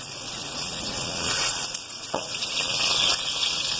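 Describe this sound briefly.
Plantain slices frying in hot oil in a pan, a steady sizzle, with a few sharp clicks of a spatula against the pan.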